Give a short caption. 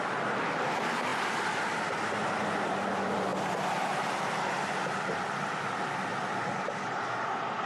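Steady road-traffic noise.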